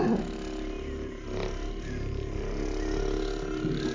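Handheld percussion massage gun running at a steady speed, pressed against the thigh, with a steady unchanging hum. A brief laugh comes right at the start.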